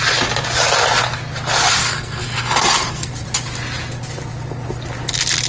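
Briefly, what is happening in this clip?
Dry whole-grain spaghetti being snapped in half by hand and dropped into a pot of boiling water: crackling and rustling of the brittle strands, with a few sharp cracks.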